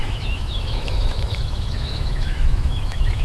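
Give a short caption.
Small birds chirping and twittering over a steady low rumble, with a few sharp clicks from handling as a small crappie is unhooked.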